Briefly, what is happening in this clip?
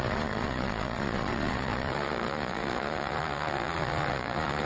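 Two-cylinder Polaris ATV engine, converted for aircraft use, running steadily on a test stand and turning a propeller.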